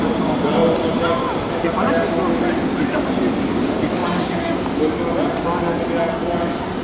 Rue Auguste Blanqui, Saint-Denis, France - Place de la Halle C&A
This recording is one of a series of recording mapping the changing soundscape of Saint-Denis (Recorded with the internal microphones of a Tascam DR-40).